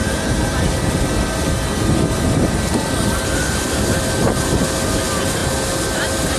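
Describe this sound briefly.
Passenger boat's engine running steadily.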